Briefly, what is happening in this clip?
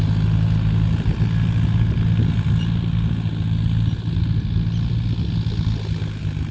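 Tractor engine running steadily under load while ploughing a wet field, a continuous low drone with rough, churning noise over it.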